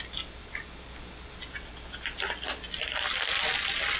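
Shiny black plastic packaging wrap being handled: a few light clicks and taps, then steady crinkling and crackling from about three seconds in as it is pulled at by hand.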